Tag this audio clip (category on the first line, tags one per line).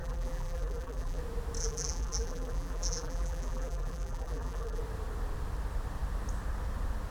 Soundscapes > Nature
raspberry-pi
meadow
field-recording
nature
phenological-recording
alice-holt-forest
soundscape
natural-soundscape